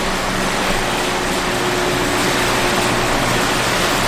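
Steady mechanical hum and rushing air noise in a large warehouse, with a faint steady tone running through it.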